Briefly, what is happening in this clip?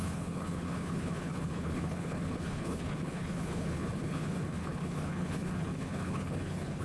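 2002 Blue Bird CS bus's Cummins ISC diesel engine running under way, heard from inside the cabin, its low hum stepping to a different pitch a few times as the Allison automatic transmission shifts.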